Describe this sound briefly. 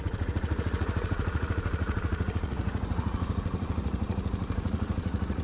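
ATV engine running while the quad drives over snow, its pitch rising and falling several times as the throttle is opened and eased off.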